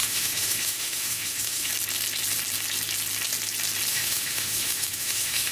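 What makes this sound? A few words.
frying bacon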